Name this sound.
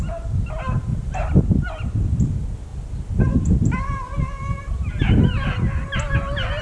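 hounds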